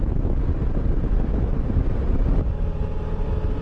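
Wind rushing over the microphone and the running of a Suzuki V-Strom 650's V-twin engine while riding at road speed, a steady low rumble. About two-thirds of the way in the sound shifts and a steady hum comes in.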